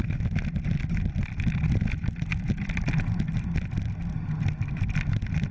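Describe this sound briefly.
Mountain bike running down a rough grassy, stony track: a steady rumble of tyres and frame rattling over the ground, with wind buffeting the bike-mounted camera's microphone.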